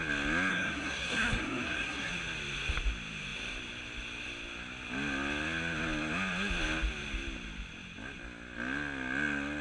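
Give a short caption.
Yamaha YZ250F four-stroke single-cylinder motocross engine under hard riding, its revs rising and falling over and over as the throttle is opened and closed and gears are shifted.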